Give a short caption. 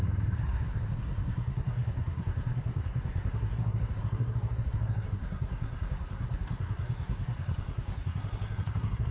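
Honda Rebel 500's parallel-twin engine running steadily under way.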